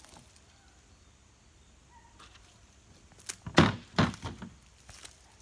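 Footsteps on dry leaf litter and twigs on a forest floor: a run of four or five loud steps about three and a half seconds in, and a couple of softer ones near the end.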